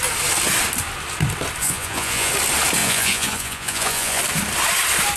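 Cardboard delivery box being handled and opened: scattered knocks, one sharper about a second in, and several short scraping rustles of cardboard.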